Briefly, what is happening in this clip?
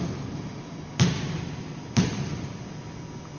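A volleyball being hit and bouncing on a hardwood gym floor: about six sharp smacks at irregular intervals.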